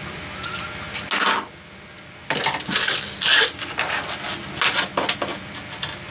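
Stiff clear acetate sheet being handled and flexed: a sharp crackling rustle about a second in, a cluster of rustles around three to four seconds, then a few short ticks.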